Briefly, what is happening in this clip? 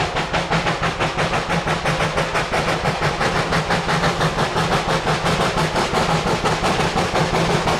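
Two-foot narrow-gauge steam locomotives. First, Bridgton & Saco River No. 7 works away with its exhaust chuffs fading and steam hissing.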